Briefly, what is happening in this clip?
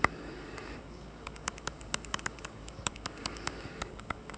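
Quick irregular clicks of a finger tapping and sliding on a phone's touchscreen close to its microphone, with a few soft breaths in between.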